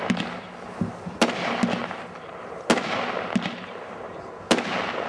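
Legend 'Commando Operation' 500-gram consumer fireworks cake firing its shots: a sharp bang about every second and a half, with smaller pops between, each trailing off into a fading hiss.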